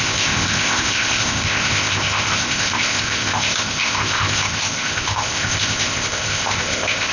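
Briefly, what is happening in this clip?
Prawns sizzling in oil in a non-stick frying pan, a steady frying hiss.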